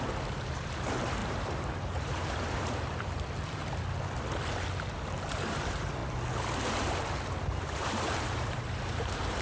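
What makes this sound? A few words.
lake waves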